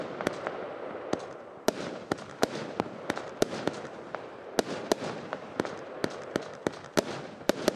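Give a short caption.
Sturdy 2 The Max 100-shot compound firework cake (25 mm tubes) firing shot after shot in quick succession: sharp launch and burst bangs over a dense, steady crackle.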